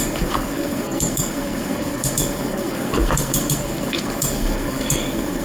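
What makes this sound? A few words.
computer mouse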